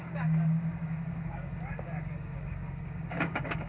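2002 Jeep Grand Cherokee WJ engine running steadily at crawling speed on a rocky climb, with three quick sharp knocks about three and a half seconds in.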